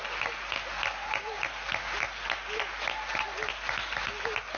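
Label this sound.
applause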